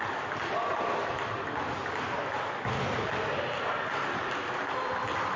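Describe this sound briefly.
Table tennis ball clicking off bats and table during rallies, irregular sharp ticks in quick succession, with more ball clicks from neighbouring tables overlapping.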